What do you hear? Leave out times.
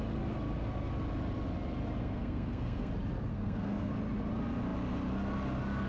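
CFMoto X8 ATV's 800 cc V-twin engine running under way, heard from the rider's seat, its pitch rising and falling with the throttle.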